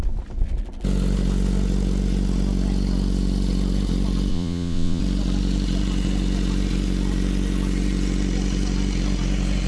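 BMW S1000RR's inline-four engine idling steadily, starting about half a second in.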